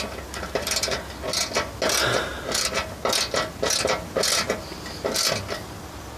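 Socket ratchet clicking in short irregular bursts as it is worked back and forth, driving a screw inside a metal meter base enclosure.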